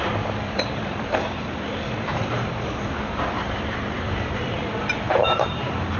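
Metal tractor axle parts knocking and clinking as they are handled on the work surface: a sharp knock at the very start, a couple of light taps, then a cluster of ringing clinks about five seconds in as steel ball bearings are set down, over steady background noise.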